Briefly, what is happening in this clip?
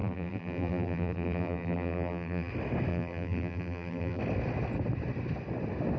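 Small Caterpillar crawler bulldozer's diesel engine running steadily as the machine moves over the dirt, with wind buffeting the microphone.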